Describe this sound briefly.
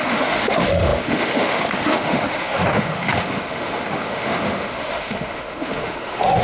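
A young Asian elephant wading and splashing in river water, the water sloshing around it.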